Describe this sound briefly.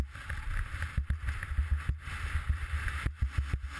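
Steady rush of wind and riding noise on a helmet-mounted camera during a fast mountain-bike descent over a rocky trail, with frequent sharp knocks and rattles from the bike and helmet jolting over stones.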